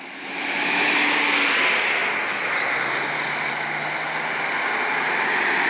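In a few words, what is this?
truck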